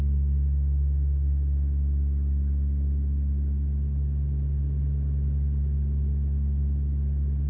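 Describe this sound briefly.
Steady, loud drone of an airplane's engines heard inside the passenger cabin, a deep hum made of several steady low tones that barely changes.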